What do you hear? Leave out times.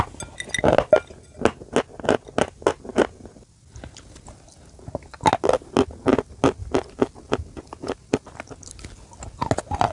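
Close-miked crunching and chewing of edible chalk pieces and crumbs, in bursts of rapid crisp crunches separated by short quieter pauses.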